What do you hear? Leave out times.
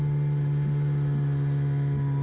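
Tohatsu 25 outboard motor running under way at a steady speed.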